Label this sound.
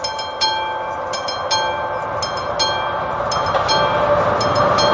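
level crossing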